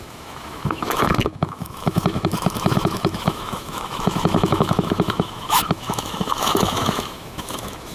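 Baitcasting reel being cranked, giving runs of quick, regular clicking as line is wound in, with a short loud noise about a second in.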